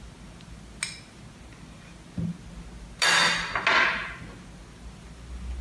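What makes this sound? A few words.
drinking glass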